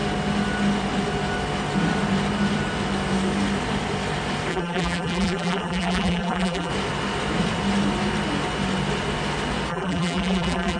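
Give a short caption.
A steady mechanical hum with several constant tones, unchanging throughout.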